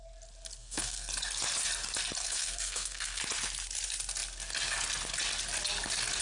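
Raw eggs hitting a pot of hot oil, which bursts into loud sizzling and crackling with many sharp pops about a second in as the eggs start to fry.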